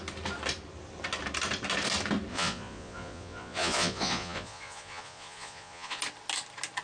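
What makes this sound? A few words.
printer parts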